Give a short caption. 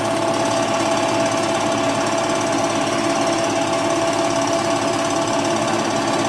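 Home-movie film projector running steadily: a constant mechanical chatter of the film transport with a steady whine.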